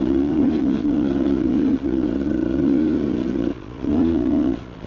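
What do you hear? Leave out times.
Dirt bike engine running and revving, its pitch rising and falling with the throttle.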